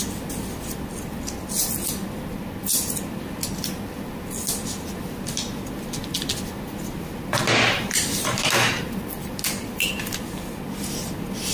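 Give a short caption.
Masking tape being pulled off the roll and torn, and pressed onto paper pattern pieces, with paper rustling: scattered short sharp rips and taps.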